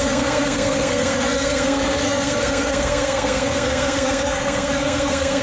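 A swarm of Asian honey bees (Apis cerana) humming steadily as a massed cluster.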